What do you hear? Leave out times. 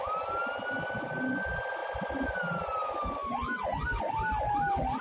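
Ambulance siren wailing from the responding vehicle: each cycle rises quickly, holds.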